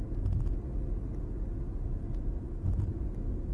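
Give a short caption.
Steady low road and engine rumble inside a moving car, as picked up by a dashcam.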